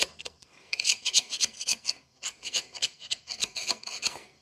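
Hand scraper scraping old exhaust gasket material off the exhaust-port faces of a 360 Magnum V8's cylinder head, in quick repeated strokes of about five a second with a short pause under a second in.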